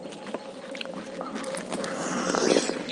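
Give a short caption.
Mukbang eating sounds: chewing and lip-smacking with many small sharp clicks as several people eat chicken with their fingers, over a faint steady hum.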